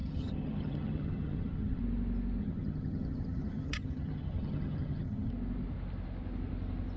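A narrowboat's diesel engine running steadily while under way, as a low, even drone. One brief, sharp high click sounds about halfway through.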